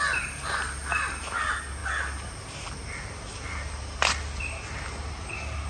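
A crow cawing five times in quick succession, about half a second apart, then one sharp knock about four seconds in. A short high note repeats in the background.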